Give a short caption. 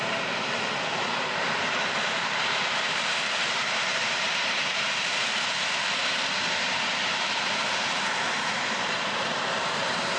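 AV-8B Harrier II's Rolls-Royce Pegasus jet engine, a loud, steady roar with high steady tones running through it as the jet flies slowly past.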